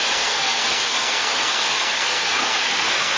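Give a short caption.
Steam locomotive hissing steadily as steam blows off.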